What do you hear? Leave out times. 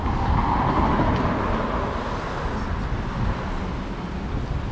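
Street traffic: cars driving through an intersection close by, with engine and tyre noise over a steady low rumble.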